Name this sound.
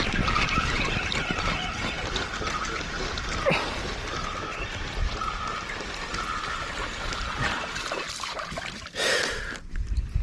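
water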